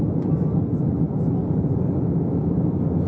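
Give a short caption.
Steady cabin noise of an Airbus A321 in flight: the even rumble of the engines and airflow heard inside the cabin at the wing, with a few faint clicks and rattles.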